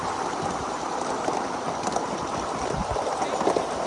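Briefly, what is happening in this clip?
Ride-on miniature railway train running along the track, the cars' wheels giving a steady rolling rumble with irregular clicks and knocks over the rail joints.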